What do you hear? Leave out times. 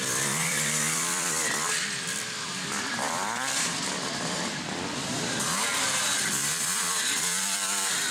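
Evo-era motocross bikes racing, their engines revving up and falling back over and over as the throttle is worked and gears change.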